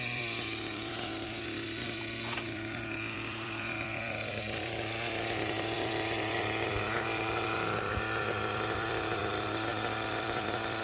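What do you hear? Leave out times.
Small nitro glow engine of a 1/8-scale Kyosho Inferno GT RC car running at a steady buzzing idle.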